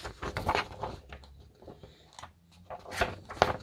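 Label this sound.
paper pages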